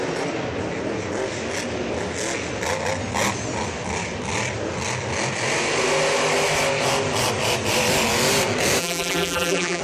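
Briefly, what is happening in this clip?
Monster truck engines running and revving, their pitch rising and falling.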